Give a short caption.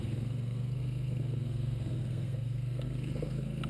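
ATV engine heard close up from a camera on the machine, running and revving up and down repeatedly as it is ridden, with a few sharp knocks as it goes over loose rocks.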